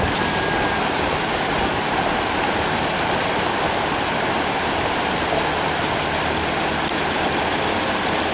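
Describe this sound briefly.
Steady rush of a shallow river running over stones.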